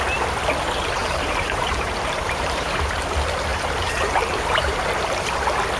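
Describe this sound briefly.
River water flowing steadily over a shallow riffle: a continuous rushing, babbling hiss.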